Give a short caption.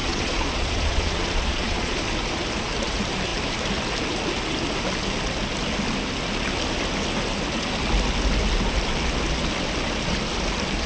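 Steady rush of flowing stream water, with a low rumble underneath that swells a little at times.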